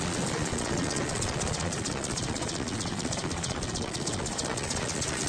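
A helicopter running on the ground: a loud, steady engine and rotor noise with a fast, even chopping from the blades.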